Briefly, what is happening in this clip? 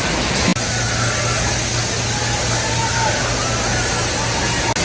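Steady rush of running water from water-park slides.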